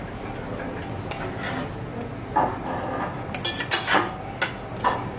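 Knives and forks clinking and scraping on plates as grilled meat is cut at the table, with a cluster of sharp clinks in the second half.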